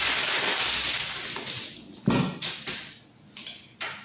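A sheet of baking paper rustling and crinkling as gloved hands smooth it out. Then come a few knocks on the counter, the loudest a thump about two seconds in.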